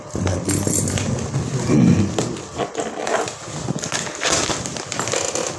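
Paper and tape rustling and crinkling as a cardboard parcel is unwrapped by hand, with scattered small clicks and scrapes from handling the box.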